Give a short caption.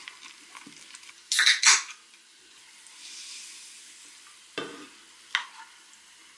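Wooden spoon stirring and scraping a thick gochujang sauce in a glass mug.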